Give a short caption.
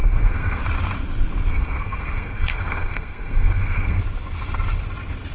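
Skis sliding over firm groomed snow, with wind buffeting the camera's microphone as a steady low rumble.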